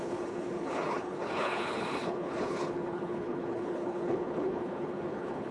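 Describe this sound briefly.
Semboku Rapid Railway 5000-series electric train pulling out of a station, heard from inside the carriage: a steady running noise with a steady tone underneath.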